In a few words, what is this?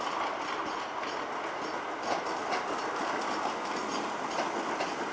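train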